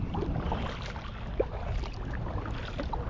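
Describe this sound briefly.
Kayak paddling.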